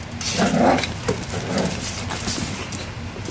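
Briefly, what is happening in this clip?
Icelandic Sheepdogs and their puppies at play.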